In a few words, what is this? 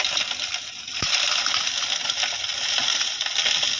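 pouring sand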